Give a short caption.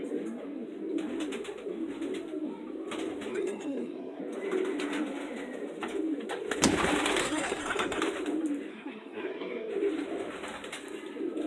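Many racing pigeons cooing at once, a continuous overlapping chorus of low coos.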